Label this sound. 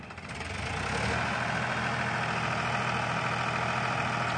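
tractor engine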